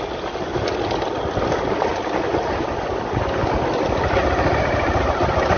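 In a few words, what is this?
motorcycle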